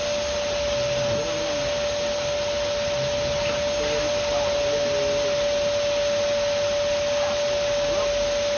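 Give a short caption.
Vacuum cleaner running steadily with a constant whine over a rushing hiss, cleaning the inside of a car.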